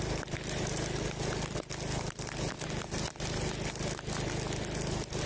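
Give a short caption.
Motorcycle engine running steadily while riding on a wet road, under a rushing haze of wind and road noise that dips briefly many times.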